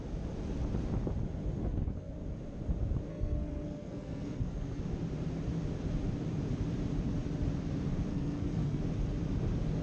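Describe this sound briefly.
Wind buffeting the microphone on a moving cable car, with a faint steady hum underneath.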